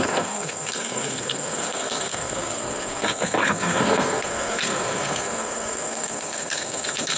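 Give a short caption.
Steady high-pitched drone of cicadas. Over it come a few light sharp clicks of metal pliers and treble hooks as the hooks are changed on a fishing lure.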